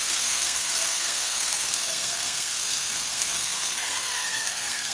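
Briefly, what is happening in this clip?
Pork frying in hot oil in a wok, a steady sizzle and spatter that slowly dies down as the meat settles in the pan.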